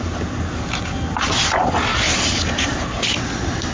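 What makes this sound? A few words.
book page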